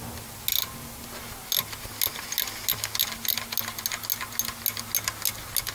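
Small ratcheting spanner clicking in a steady rhythm, about three clicks a second, as it is swung back and forth to undo a 7–8 mm screw on a camshaft position sensor. One sharp metal clack about half a second in.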